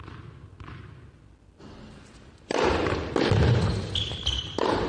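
Tennis ball bounced faintly on a hard court a couple of times before the serve. About two and a half seconds in the serve is struck, followed by sharp racquet-on-ball hits of the rally and a short squeak.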